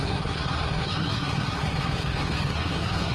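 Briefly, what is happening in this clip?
Wooden passenger boat's engine running steadily under way, an even, unchanging mechanical drone.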